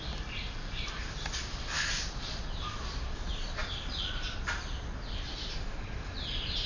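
Small birds chirping in short repeated calls over a low steady background rumble, with a brief hiss about two seconds in and a few faint clicks.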